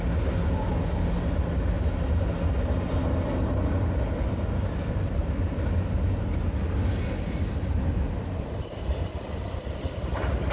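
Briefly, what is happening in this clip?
Freight train rolling past.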